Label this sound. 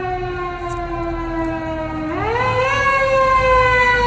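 siren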